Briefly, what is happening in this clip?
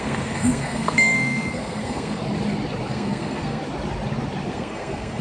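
Mountain creek running steadily over rocks and small cascades.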